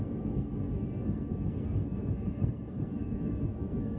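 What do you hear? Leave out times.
Airbus A320's jet engines at takeoff thrust during the takeoff roll, heard from inside the cabin over the wing: a loud, steady rushing noise with high whining tones.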